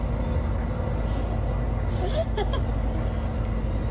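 Steady low engine rumble and drone of a city bus, heard from inside the passenger cabin, with a faint voice briefly a little past the middle.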